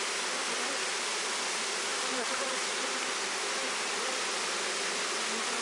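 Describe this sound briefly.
A honeybee swarm out of its hive, clustered on a tree branch with many bees in the air: a loud, steady, dense hum of bees.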